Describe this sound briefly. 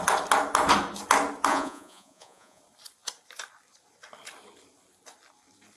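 Plastic and paper packaging crinkling and rustling as gloved hands open and handle an evidence swab kit. Low voices come and go in between.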